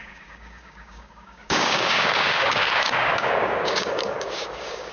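A single shot from a Tikka T3x CTR rifle in .223 Remington about one and a half seconds in, its report rolling on and fading over the next three seconds. A few sharp clicks follow as the bolt is worked to chamber the next round.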